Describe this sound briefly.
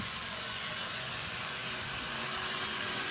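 Battery-powered knapsack sprayer pump running steadily with a continuous hiss as it builds pressure in a sealed plastic water bottle.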